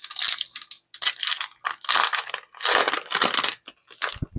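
Yu-Gi-Oh booster packs and cards being handled: a run of short papery swishes and crinkles, then a few soft taps near the end.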